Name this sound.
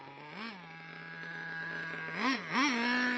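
nitro RC engine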